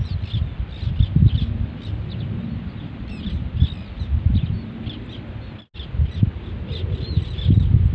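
Birds chirping in many short, high calls, over a gusty low rumble of wind on the microphone; the sound drops out briefly about six seconds in.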